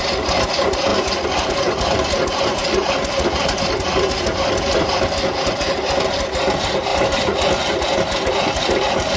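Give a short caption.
New Record dragsaw running: its stationary engine chugging steadily with a fast, even beat while the crank drives the long crosscut blade back and forth, rasping through the log.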